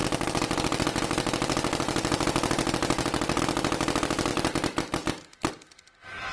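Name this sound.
paintball marker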